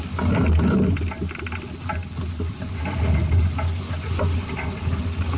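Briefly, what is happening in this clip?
Water splashing and fizzing against a sailing boat's hull, a crackling hiss over a steady low rumble.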